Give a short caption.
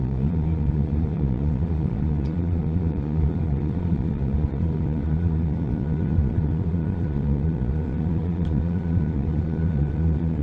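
Airbus A320 cabin noise during the descent to land: a steady low roar of engines and rushing air, with a faint high whine that comes and goes.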